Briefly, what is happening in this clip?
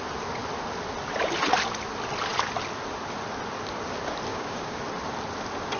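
Honeybees buzzing over an open hive, a steady hum. A few short clicks and knocks sound over it.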